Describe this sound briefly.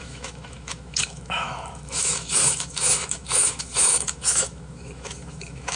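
Eating sounds close to the microphone: a quick run of about six slurping and chewing noises as a person shovels food from a bowl into his mouth with chopsticks.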